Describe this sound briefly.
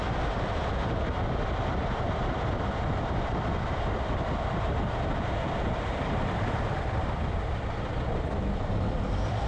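Steady road noise heard from under a moving truck: tyres rolling on pavement and rushing air, with a deep drone and a faint steady whine.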